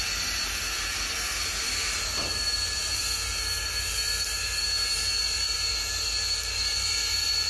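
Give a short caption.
Union Pacific Big Boy 4014 steam locomotive moving slowly close by: a steady, loud hiss of steam over a low rumble.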